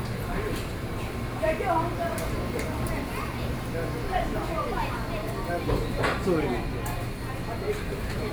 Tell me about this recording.
Walking through the market in the building, Binaural recordings, Zoom H4n+ Soundman OKM II